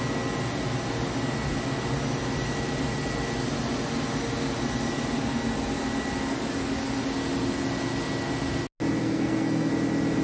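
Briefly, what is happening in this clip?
Steady mechanical hum of a large CNC lathe and its running equipment, with several steady tones and no cutting sounds.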